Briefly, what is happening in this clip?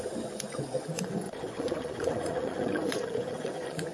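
Underwater sound picked up through a camera housing.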